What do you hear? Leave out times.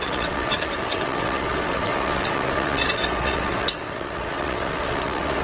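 Wrench and nuts clinking on steel all-thread rods and washers as the nuts are tightened down on a homemade shock-spring compressor. There are scattered sharp metallic clicks.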